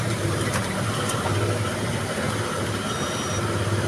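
Truck's diesel engine running steadily under way, heard from inside the cab as a constant low drone with road noise.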